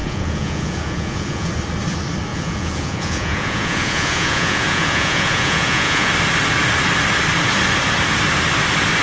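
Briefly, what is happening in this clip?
Moscow Metro Circle line train heard from inside the car: a steady low rumble.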